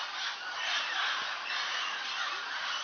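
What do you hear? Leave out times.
A large mixed flock of parrots, mainly mealy amazons with some blue-headed parrots, squawking and screeching all together in a continuous, dense chatter.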